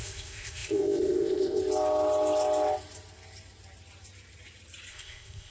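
Amtrak train's air horn sounding one long blast of about two seconds: a lower note first, joined about halfway by higher notes into a full chord, then cut off. A low rumble from the departing train runs underneath.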